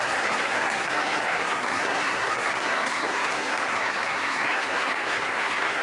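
Members of Congress applauding: a steady, dense clapping that cuts off abruptly at the end.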